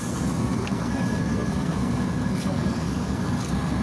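Steady low running of a Volgabus 5270G2 city bus's Yuchai YC6L280N six-cylinder natural-gas engine idling while the bus stands, heard from inside the passenger cabin, with a thin steady high whine over it.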